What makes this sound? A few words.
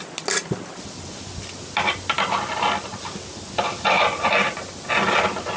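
plastic toy pieces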